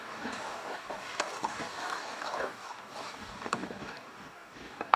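Kayak paddle strokes dipping and splashing in calm water, with water lapping against the hull. A couple of sharper splashes come near the end.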